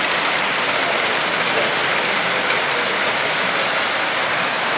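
A small model-railway handcar running along the track, its electric motor and wheels making a steady, even noise.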